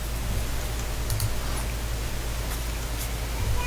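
A few faint computer mouse clicks over a low steady hum, as a screen-share option is being clicked.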